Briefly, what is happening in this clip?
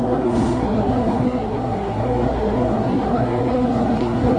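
MTR A-Train electric multiple unit heard from inside the car, running at slow speed: a steady rumble of wheels on rail with several steady motor tones that shift in pitch now and then.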